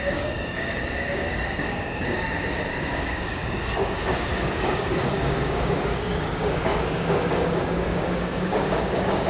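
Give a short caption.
A Taipei Metro C301 electric train pulls away. Its motor whine rises in pitch as it accelerates.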